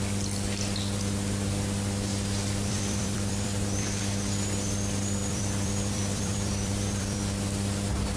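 A thin stream of water poured from a small glass cruet at the altar, a faint high trickle from about two and a half seconds in, for several seconds. It sits over a steady low hum.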